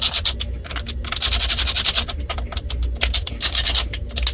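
Hand ratchet clicking faintly in quick runs of rapid clicks as it snugs down the cam support plate bolts.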